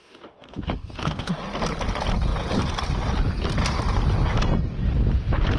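Wind buffeting the microphone of a camera moving fast down a trail, a heavy rumble with scattered clattering knocks; it starts faint and picks up about a second in.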